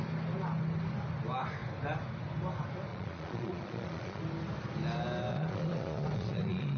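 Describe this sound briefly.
A steady low hum from an unseen machine runs under the whole stretch. Voices talk over it.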